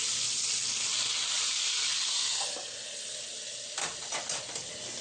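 Bacon sizzling hard in a hot skillet on high heat, the sizzle dropping to a quieter, muffled hiss about two and a half seconds in as the glass lid goes on the pan. A few sharp clicks follow about a second later.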